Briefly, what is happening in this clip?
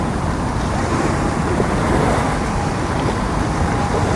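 Sea waves washing against the shore with wind, a steady rush without breaks.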